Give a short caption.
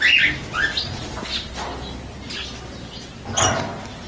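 Mixed aviary of budgerigars, lovebirds and finches chirping.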